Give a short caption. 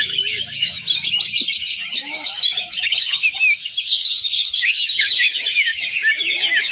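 Many caged green leafbirds (cucak ijo) singing at once in a dense, unbroken chorus of fast chirps and trills, with no single bird standing out.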